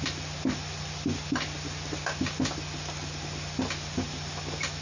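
Dry-erase marker writing on a whiteboard: about a dozen faint, short, irregular strokes and taps as letters are written, over a steady low hum.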